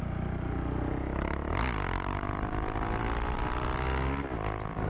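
Single-cylinder engine of a 2015 KTM Duke 690 under way, with wind noise on the helmet microphone. The engine runs steadily for about two seconds, dips, then rises in pitch as it accelerates for two seconds, and falls back briefly near the end.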